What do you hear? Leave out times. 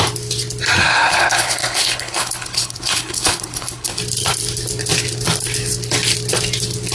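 Oracle cards being shuffled and handled: a string of irregular light clicks and card snaps.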